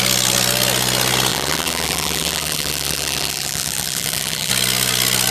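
Sonalika DI 750 III Sikander tractor's diesel engine running steadily under heavy load as it drags a sack-weighted disc harrow through sandy soil. Its pitch shifts once, about two seconds in.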